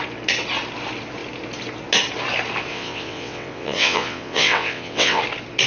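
Wooden spoon stirring chicken and vegetables in thick teriyaki sauce in a stainless steel stock pot, scraping and knocking against the pot's sides. The knocks are short and sharp, about eight of them at irregular intervals, the loudest about two seconds in.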